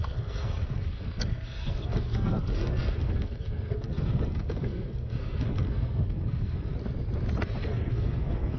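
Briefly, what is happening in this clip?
Wind buffeting the microphone over a steady rumble of mountain bike tyres on a dry dirt trail, with frequent sharp clicks and rattles from the bike jolting over bumps.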